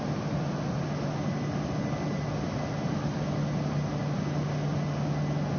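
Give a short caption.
Steady hum and rush of an E6 series Shinkansen trainset standing at the platform with doors closed, ready to depart, with a constant low drone.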